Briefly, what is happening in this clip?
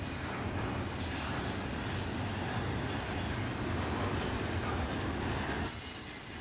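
Double-stack intermodal well cars rolling past close by.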